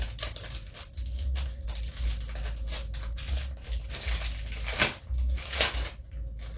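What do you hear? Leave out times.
Thin clear plastic bag crinkling and tearing as a pin on its backing card is worked out of it by hand: an irregular run of crackles.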